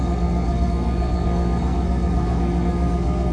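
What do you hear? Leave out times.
NJ Transit Alstom PL42AC diesel-electric locomotive, with its EMD 710 prime mover, running steadily while standing still.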